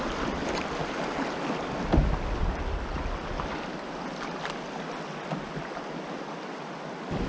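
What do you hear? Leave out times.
River water rushing over a shallow gravel riffle around a canoe.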